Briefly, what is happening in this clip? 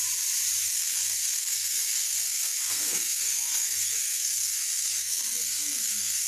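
Onions and chopped spinach sizzling steadily in a steel cooking pot, with a few knocks as the greens are stirred.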